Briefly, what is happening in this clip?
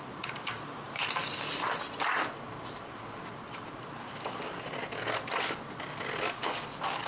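Scissors cutting through a sheet of printer paper: a long run of uneven snips.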